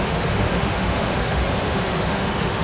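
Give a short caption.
Steady rushing cockpit noise of a private jet in flight: airflow and engine hum.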